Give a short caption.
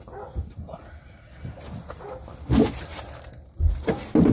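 Scattered knocks and clunks of hand work on the interior of a GAZ Sobol van's cab.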